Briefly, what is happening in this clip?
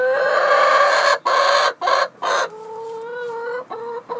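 Domestic hens clucking close by in quick runs, broken by long drawn-out calls that rise slightly in pitch.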